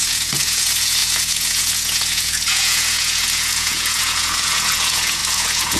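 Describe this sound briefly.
Ribeye steaks frying on a hot flat-top griddle.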